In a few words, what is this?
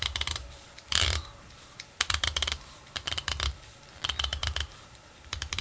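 watch bezel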